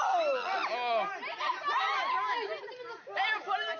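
Speech: several voices talking and calling out over one another.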